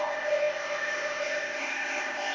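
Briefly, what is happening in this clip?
Spindle of a CC-MS1325AC automatic-tool-change CNC router running at a steady speed without cutting: a steady high whine of several held pitches over a hiss.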